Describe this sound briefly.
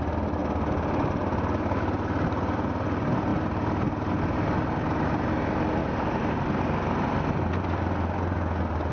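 Small motorcycle engine running steadily under way, with road noise.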